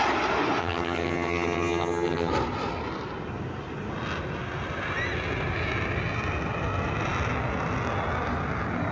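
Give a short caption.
Airplane flying past overhead.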